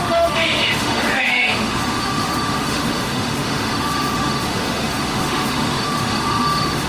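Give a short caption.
Steady mechanical drone with a few constant whining tones over a low rumble.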